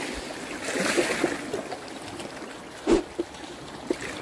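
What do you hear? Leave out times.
Sea waves washing steadily against a rocky shore, with some wind.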